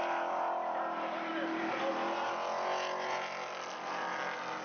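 Pro Truck race engines running at speed on an oval track, several engines overlapping and rising and falling in pitch as the trucks go by.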